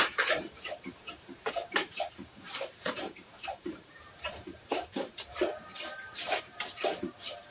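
A steady high-pitched insect drone, with scattered scrapes and clinks of a trowel working cement mortar out of a pail. Short farm-animal calls come now and then.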